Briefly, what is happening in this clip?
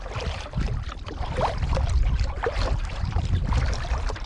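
Kayak paddle strokes dipping and splashing in the water as the boat moves along.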